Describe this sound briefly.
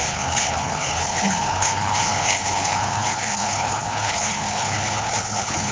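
Backpack brush cutter engines running under load, revving up and easing off as they cut through grass and ferns.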